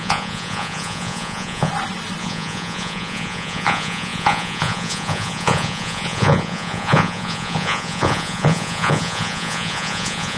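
Broccoli and other vegetables sizzling in a frying pan while a spatula stirs them. Sharp taps and scrapes of the spatula against the pan come through the steady sizzle, most of them in the second half.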